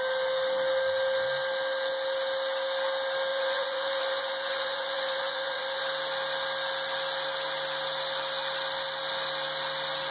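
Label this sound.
CNC router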